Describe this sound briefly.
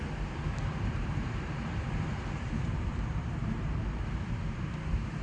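Road and engine noise inside a moving taxi's cabin in city traffic.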